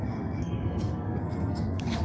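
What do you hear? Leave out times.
Steady outdoor city-square ambience: a continuous low background noise with indistinct voices of passers-by and traffic.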